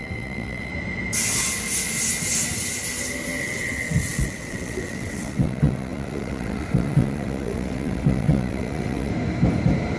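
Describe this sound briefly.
Train wheels on the rails.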